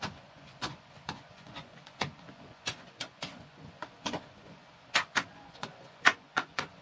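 Metal spatula clicking and knocking against a wide aluminium wok while a pan of chicken curry is stirred: irregular sharp clicks, about two a second, some much louder than others.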